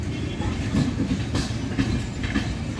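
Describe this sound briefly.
Passenger coaches of an electric express train rolling past, their wheels clicking over the rail joints above a steady rumble.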